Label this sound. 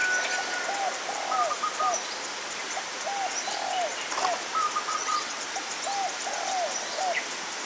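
dove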